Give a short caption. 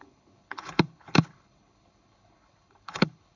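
Sony TC-102 reel-to-reel tape recorder running with a steady hum.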